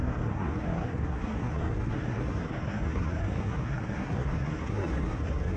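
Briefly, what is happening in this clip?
Steady rush of wind buffeting a bonnet-mounted camera's microphone, mixed with tyre noise from a car driving along a gravel road. No engine note stands out.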